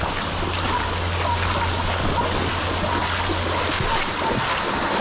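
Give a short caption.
Shallow creek water rushing over shale bedrock in a steady wash, with scattered clicks and crunches of footsteps on wet shale. A low steady drone runs underneath for most of the first two-thirds.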